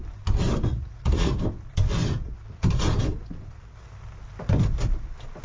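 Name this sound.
hand tool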